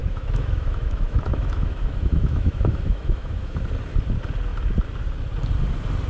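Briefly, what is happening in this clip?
Motorcycle engine running at low speed as the bike rides over a rough, rocky dirt trail, with scattered knocks as it jolts over stones.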